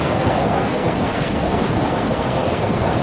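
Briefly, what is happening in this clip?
Sea surf washing and breaking against shore rocks, a steady rushing noise, with wind buffeting the microphone.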